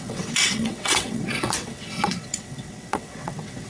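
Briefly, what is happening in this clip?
Irregular small metal clicks and taps from handling the carburetor linkage rod and spring on a small four-stroke engine.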